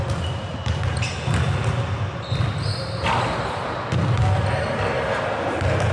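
Basketballs bouncing on a hardwood gym floor, an irregular series of dull thuds, as players shoot around.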